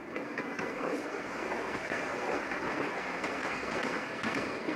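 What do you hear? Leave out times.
Miniature ride-on steam train running along its track: a steady rumble of the wheels on the rails.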